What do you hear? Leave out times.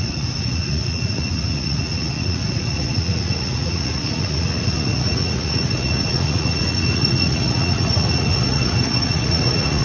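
Insects droning in a steady, unbroken high-pitched whine, over a low rumble of background noise.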